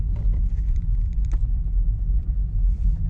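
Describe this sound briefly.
Inside the cabin of a 2010 Honda Civic, the steady low rumble of the engine and the road while it drives slowly through a U-turn, with a few faint clicks and knocks.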